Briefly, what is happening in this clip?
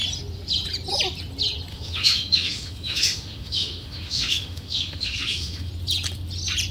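Sparrows chirping busily throughout, many short chirps.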